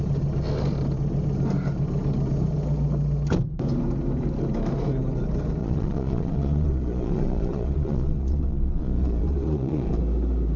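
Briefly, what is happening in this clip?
Toyota Land Cruiser off-road race car's engine running steadily while driving, heard from inside the cabin.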